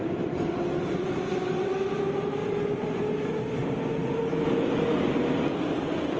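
Metro train running, heard from inside the car: a steady rumble with a whine that rises slowly in pitch as the train picks up speed, then fades near the end.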